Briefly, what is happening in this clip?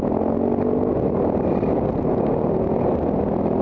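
Trail motorcycle engine running as the bike rides along.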